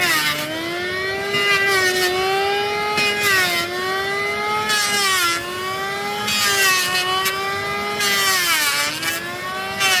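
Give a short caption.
Electric hand planer running and planing wooden boards: a steady motor whine that sags in pitch each time the blades bite into the wood, with hissing bursts of cutting over several passes.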